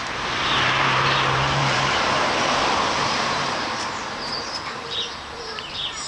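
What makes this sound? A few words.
birds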